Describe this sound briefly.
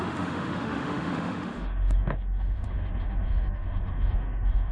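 An even outdoor hiss.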